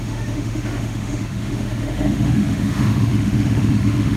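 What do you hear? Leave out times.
Square-body Chevy pickup's engine running steadily at low speed as it reverses a boat trailer down a launch ramp.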